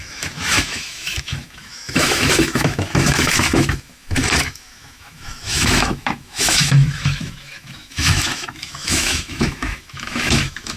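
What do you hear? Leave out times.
Someone rummaging through belongings: a dresser drawer sliding open and shut, and objects knocked, shifted and rustled.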